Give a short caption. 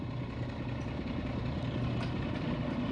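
Class 060-DA (LDE2100) diesel-electric locomotive with its Sulzer engine approaching with a train of tank wagons, its engine note growing steadily louder.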